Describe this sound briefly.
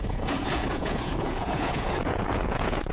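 Express train running at speed, heard from an open coach doorway: a loud, steady rumble of wheels on rails.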